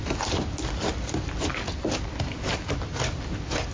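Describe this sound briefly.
Pink slime with crushed makeup mixed in being kneaded, folded and squeezed by hand.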